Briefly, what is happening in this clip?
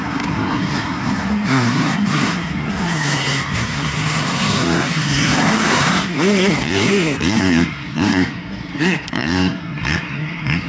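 Dirt bike engines revving up and down as the bikes ride the track, their pitch rising and falling over and over, sometimes two engines at once.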